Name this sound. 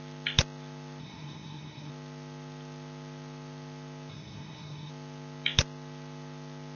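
mains hum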